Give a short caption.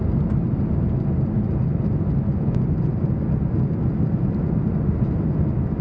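Steady cabin noise of a Boeing 777-200 on approach for landing with its flaps extended: a loud, even rush of engine and airflow noise with faint steady hums.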